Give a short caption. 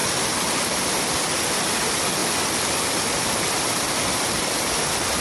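Water rushing steadily through a breach opened in a beaver dam, spilling as a small waterfall into a churning pool below.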